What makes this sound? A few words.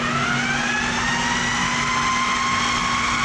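food processor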